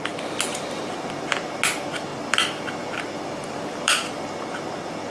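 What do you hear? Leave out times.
Irregular sharp metal clicks and snaps, about a dozen.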